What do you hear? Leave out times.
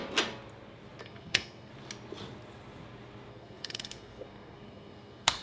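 Irregular sharp metallic clicks and clinks from a ratchet and a torque wrench working on brake caliper bolts, a few at a time with pauses between.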